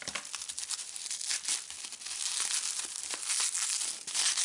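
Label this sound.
bubble wrap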